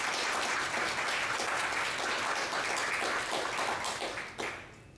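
Audience applauding, a dense patter of many hands clapping that dies away about four and a half seconds in, with one sharp click just before the end.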